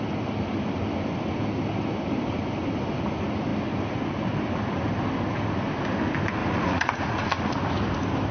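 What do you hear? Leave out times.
Steady outdoor city background noise, like distant traffic.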